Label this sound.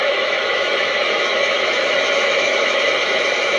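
radio static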